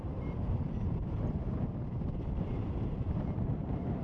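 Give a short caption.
Airflow of a paraglider in flight buffeting the camera's microphone: a loud, steady low rumble of wind noise.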